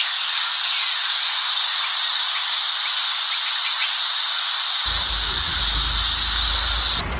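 A steady, high-pitched chorus of insects: a continuous shrill drone over a light hiss that stops just before the end.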